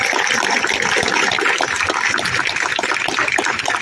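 Audience applauding: many hands clapping at once in a dense, steady patter.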